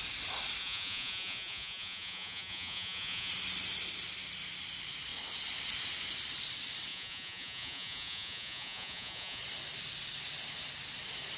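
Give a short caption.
Compressed-air paint spray gun hissing steadily as primer is sprayed onto body panels.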